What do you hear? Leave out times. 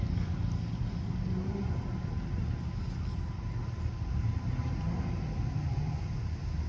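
A Ford Mustang's engine running as the car drives an autocross cone course, heard as a steady low rumble.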